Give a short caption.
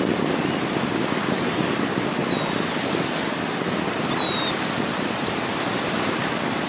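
River water lapping and splashing against a stone shoreline in swells, with wind buffeting the microphone.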